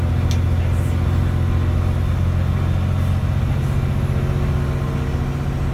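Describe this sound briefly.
ADL ALX400 Trident double-decker bus on the move, heard from the upper deck: a steady low diesel engine drone with road and body noise.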